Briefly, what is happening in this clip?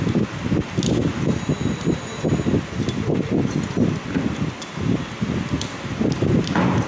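Enamelled copper winding wire being pushed by hand into the paper-insulated slots of an electric pump motor's stator: irregular rubbing and rustling with a few light clicks, as a coil side is seated in its slots.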